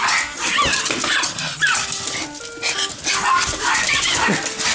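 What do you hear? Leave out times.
Several miniature pinschers barking and yapping, barks overlapping one after another.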